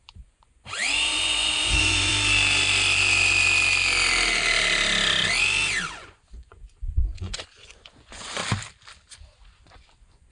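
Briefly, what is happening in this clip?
Cordless press gun crimping copper press fittings on a gas pipe.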